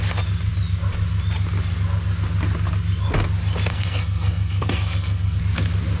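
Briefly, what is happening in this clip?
A few scattered knocks and clicks.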